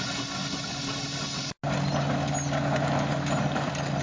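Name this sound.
threshing machine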